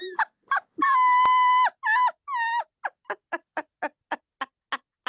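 Animal-like calls: a long steady call about a second in, two shorter calls after it, then a run of quick short calls, about four a second.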